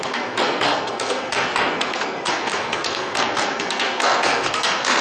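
Hands banging hard and fast on an upright piano, about five sharp bangs a second.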